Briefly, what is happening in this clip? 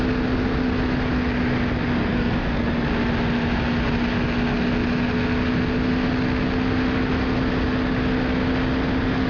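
Motorcycle V4 engine of an Aprilia Tuono 1100 Factory R running at a steady cruising speed.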